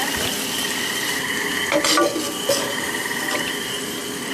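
Oil sizzling steadily in a deep-frying pan, with a few sharp metal clinks about two seconds in as a metal skimmer knocks and scrapes the pan while lifting out fried pickles. A faint steady high whine runs underneath.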